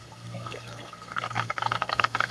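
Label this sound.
water splashing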